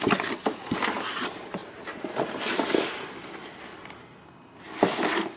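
Cardboard box and paper folders being handled: a sharp bump right at the start, then rustling and scraping of paper and cardboard as a small cardboard box is pulled from between tightly packed folders, with a second burst of rustling about four and a half seconds in.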